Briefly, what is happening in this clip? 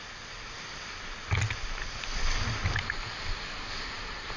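Fast, high whitewater rapids rushing steadily around a solo open canoe, with several sharp knocks and splashes from paddle and water hitting the boat.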